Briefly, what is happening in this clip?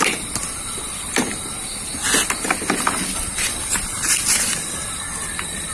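Scattered light clicks, taps and plastic knocks from a plastic fuel bottle and the fuel tank of a Stihl MS 250 chainsaw being handled during refuelling, some in quick clusters. The engine is not running.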